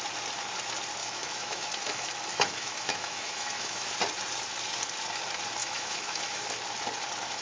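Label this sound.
frying pan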